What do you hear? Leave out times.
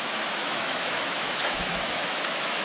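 Steady rushing of water, an even hiss that holds without change.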